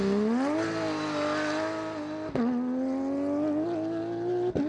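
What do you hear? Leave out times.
Rally cars at full speed on a tarmac stage, one after another, among them a Porsche 911 GT3's flat-six. The engine pitch climbs and drops again and again with gear changes and lifts off the throttle, and the sound changes abruptly several times as one car gives way to the next.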